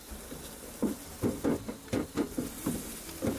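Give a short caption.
Onions frying in a frying pan, sizzling steadily, while a wooden spatula stirs and scrapes them around the pan in short, irregular strokes.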